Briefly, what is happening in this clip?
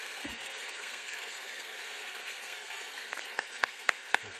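Audience applauding, the clapping gradually thinning out.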